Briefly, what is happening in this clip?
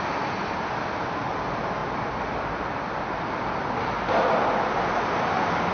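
City transit buses and street traffic: a steady noise of engines and tyres that swells and fades as vehicles pass.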